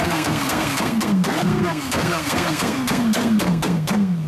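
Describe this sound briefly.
Engine revved hard in quick repeated throttle blips.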